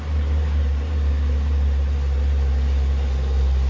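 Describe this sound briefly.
Diesel engines of trucks pulling up a wet hill, each a steady low drone.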